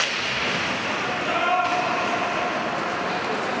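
Ice hockey being played in an indoor rink: a single sharp crack from play on the ice about a quarter second in, over steady chatter and calls from the crowd and players.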